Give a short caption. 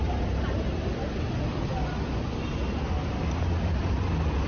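Busy city street ambience.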